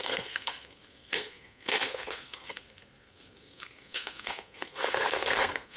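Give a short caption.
Thin plastic protective wrap being peeled off a new smartphone, crinkling and crackling in irregular snaps.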